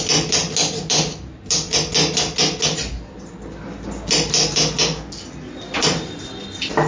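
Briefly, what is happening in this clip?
A kitchen knife slicing red onion, the blade tapping against a bare hard countertop in quick runs of strokes with short pauses between.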